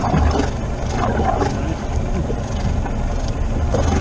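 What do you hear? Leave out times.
Sea water sloshing against the hull of an inflatable boat over a steady low rumble, with a couple of sharp knocks on the boat.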